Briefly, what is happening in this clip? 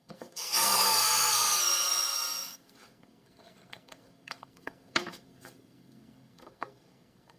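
A hand tap being turned into a freshly drilled hole in a steel table top, giving faint scraping and a few sharp metal clicks.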